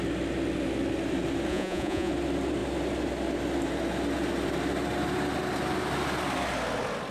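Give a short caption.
Four-wheel-drive ute driving past on a dirt bush track, engine running and tyres on loose dirt.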